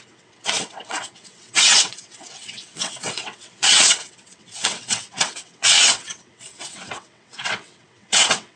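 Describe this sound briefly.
Ganzo folding knife, freshly sharpened, slicing through a sheet of paper stroke after stroke.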